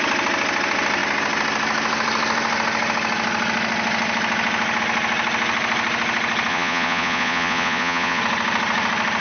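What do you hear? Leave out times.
Diesel power generator's engine running steadily and loudly at a constant speed.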